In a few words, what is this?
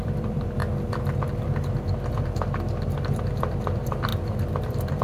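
cat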